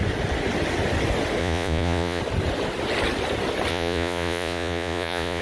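Small surf washing onto a shallow sandy beach, with wind rumbling on the microphone.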